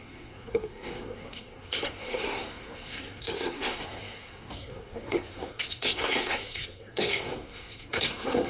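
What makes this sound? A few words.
stirring pot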